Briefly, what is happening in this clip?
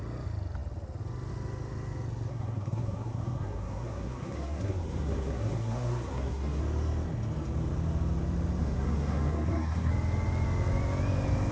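TVS Raider 125's single-cylinder engine pulling away from a stop and accelerating.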